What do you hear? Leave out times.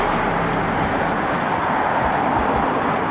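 Road traffic passing close by: cars and a box truck driving past with steady tyre and engine noise.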